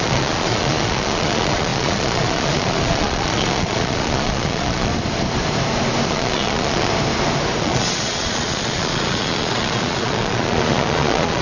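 SEPTA Silverliner V electric train standing at the platform, its onboard equipment running with a steady, dense noise and a faint hum. About seven and a half seconds in, a higher hiss joins for roughly two seconds.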